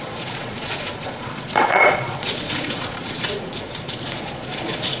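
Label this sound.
kitchenware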